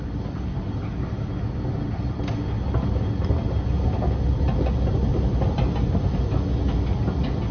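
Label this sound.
subway train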